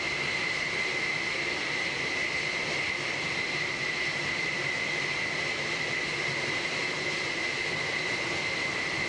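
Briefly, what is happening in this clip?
Jet engines of an F-14A Tomcat, Pratt & Whitney TF30 turbofans, running on a carrier catapult.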